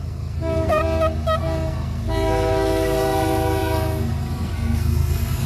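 Canadian Pacific diesel locomotive sounding its air horn at a grade crossing: two shorter blasts and then one long blast of about two seconds, over the steady low rumble of the passing locomotives.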